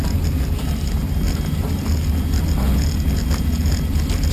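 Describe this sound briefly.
Wind rumbling on the microphone of a moving camera, with rolling road noise from travelling along pavement.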